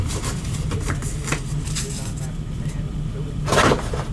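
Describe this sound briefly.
Baseball trading cards being handled, shuffled and stacked on a table: light rustles and small clicks.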